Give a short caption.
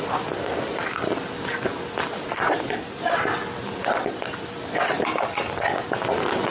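Close-miked wet mouth sounds: lips sucking and licking melted ice cream off a wooden popsicle stick.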